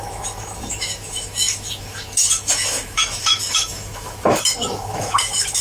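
Metal spoon and dishes clinking: scattered light clinks and taps that get busier from about two seconds in, with a duller knock a little past halfway.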